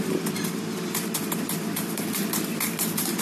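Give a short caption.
Long-handled hand tools scraping and raking through dry leaf litter and twigs: an irregular run of crackles and scrapes, over a steady low hum.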